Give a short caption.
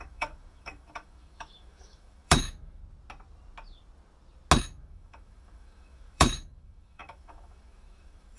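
Hammer driving a steel chisel into the welded seam of a microwave oven transformer's laminated steel core.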